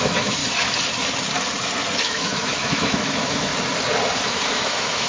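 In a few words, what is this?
garden hose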